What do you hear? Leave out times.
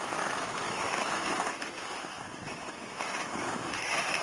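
Skis sliding and scraping over packed snow, with wind on the microphone, as a skier runs down a forest track.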